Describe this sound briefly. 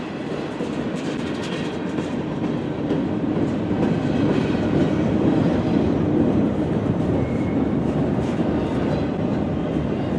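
Autorack freight cars of a manifest train rolling past at steady speed: a continuous rumble of steel wheels on rail with rapid clickety-clack over the rail joints.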